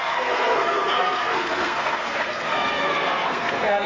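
Audience chatter: many voices talking over one another in a large hall, a steady murmur with no single clear speaker.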